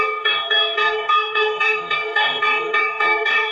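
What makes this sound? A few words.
bell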